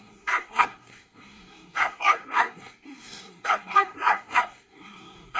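Dog barking in short runs of two to four barks, with brief pauses between runs.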